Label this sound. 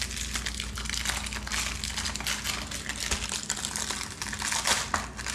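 food packaging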